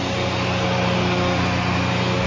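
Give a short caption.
12-amp Kenmore upright vacuum running steadily as it is pushed over carpet.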